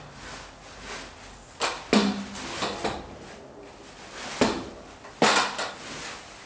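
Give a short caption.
A metal pole being slid through the pole pocket of an artificial flower wall panel.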